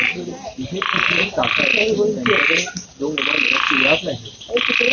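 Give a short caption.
A narrow-mouthed frog calling with its throat sac inflated.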